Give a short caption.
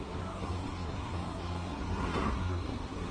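Demolition excavator's diesel engine running steadily, a low rumble heard through an office window, with a few faint knocks from the work on the concrete.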